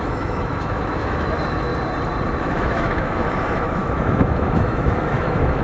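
Steady road and wind noise from riding along a road, with a vehicle's motor running underneath.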